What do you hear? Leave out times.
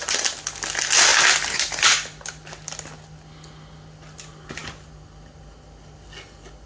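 Cookie packaging crinkling and crackling as it is opened and handled.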